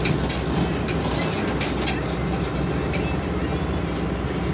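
Diesel engines running steadily, from a hydraulic excavator close by and a Powertrac tractor pulling an empty trolley away, with a few sharp clicks and knocks through the drone.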